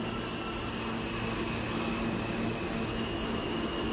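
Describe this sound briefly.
R160 subway train running along the platform, its steel wheels squealing on the rails in high tones that come and go over a steady rumble.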